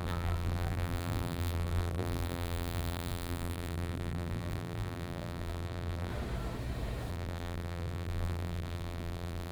埔心新興街, Yangmei Dist. - walking in the traditional market area
walking in the traditional market area, Ready to operate in the market
Taoyuan City, Taiwan, 26 August 2017, 06:31